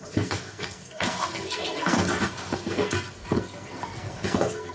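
Wooden spatula scraping and scooping thick boiled lentils (dal) in a non-stick kadai, with wet scrapes and irregular knocks against the pan.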